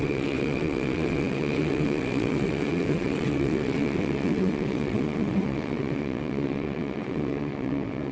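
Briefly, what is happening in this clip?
An 81-765 'Moskva'-family metro train pulling out of a station, heard from the platform.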